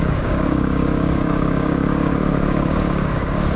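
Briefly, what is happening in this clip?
250cc single-cylinder dual-sport motorcycle engine running under way at a steady pace.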